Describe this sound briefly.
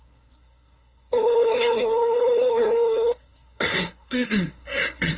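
Telephone ringback tone heard down the phone line as a call is redialled.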